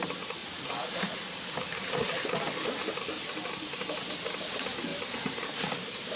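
Dry leaf litter crackling and rustling under a long-tailed macaque as it turns and walks off, a run of scattered light clicks and crunches over a steady background hiss.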